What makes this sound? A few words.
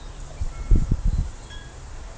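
birds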